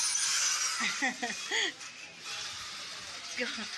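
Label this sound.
handling noise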